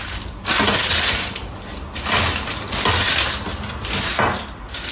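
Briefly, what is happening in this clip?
Chopped green peppers scraped off a wooden board into a frying pan.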